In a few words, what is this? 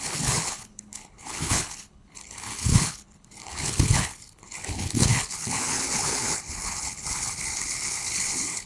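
leather gloves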